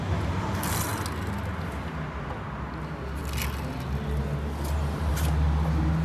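Hand primer on a newly fitted diesel fuel filter being pumped to bleed air from the fuel line: four short clicks a second or two apart, over a steady low hum that grows louder about halfway through.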